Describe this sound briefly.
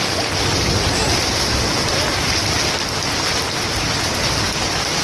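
Steady rain falling onto puddled ground and garden plants.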